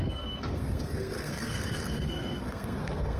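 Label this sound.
travel alarm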